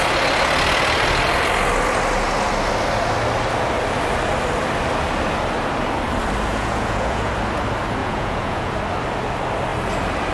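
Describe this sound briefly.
City street traffic running steadily.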